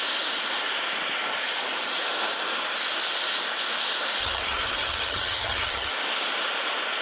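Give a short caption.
Chicken skewers sizzling over a charcoal grill: a steady, even hiss.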